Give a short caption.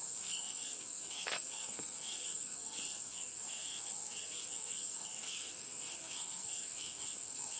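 A steady high-pitched insect chorus.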